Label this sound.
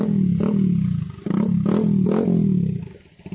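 motorcycle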